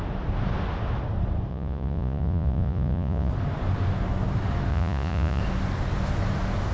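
Low rumble of wind buffeting the microphone, mixed with a large ship's steady running noise on an open promenade deck. A brighter hiss of wind and sea fades about a second in.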